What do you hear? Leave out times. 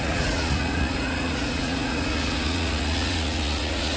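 Pressure washer running steadily, driving a foam cannon: a constant high motor whine over the hiss of the spray.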